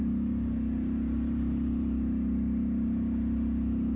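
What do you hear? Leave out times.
Side-by-side UTV engine running steadily under way, heard from on board.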